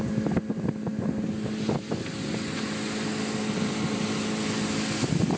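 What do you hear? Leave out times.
Speedboat engine running steadily at speed, with wind buffeting the microphone.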